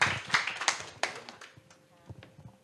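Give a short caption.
Brief scattered applause from a small audience.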